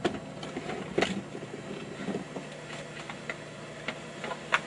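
Scattered light clicks and taps of someone working at a computer keyboard and desk, a few sharp clicks among softer ones, over a faint steady low hum.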